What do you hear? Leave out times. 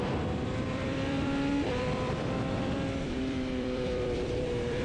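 BMW S1000RR inline-four engine heard from the rider's seat under way, its note rising and falling as the throttle opens and closes and the gears change, over a steady rush of wind.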